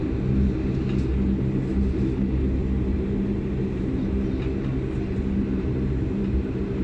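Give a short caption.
A Bombardier Dash 8 Q400's Pratt & Whitney PW150A turboprops running while taxiing, heard from inside the cabin as a steady low drone made of several held tones.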